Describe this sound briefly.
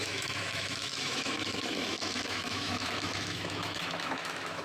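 HO-scale model railcar running along the layout track: its small electric motor whirs steadily with many light clicks from the wheels on the rails.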